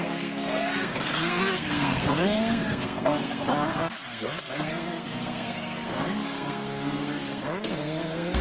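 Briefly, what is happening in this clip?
A 50cc kid's dirt bike engine revving up and down as it is ridden around the track, its pitch rising and falling again and again with each burst of throttle.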